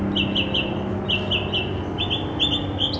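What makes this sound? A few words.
songbird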